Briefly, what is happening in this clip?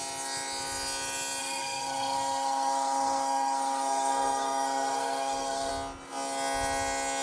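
Table saw running and cutting a dado along a plywood shelf, a steady pitched whine.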